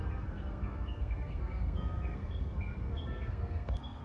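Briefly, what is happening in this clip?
A small bird singing a quick, repeated two-note phrase.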